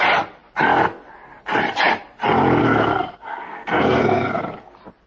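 Gorilla giving a run of deep, roar-like calls, about six in all, each under a second long with short gaps between them.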